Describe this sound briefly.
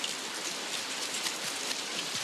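Rain falling steadily.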